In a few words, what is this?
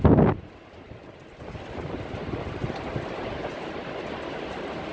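storm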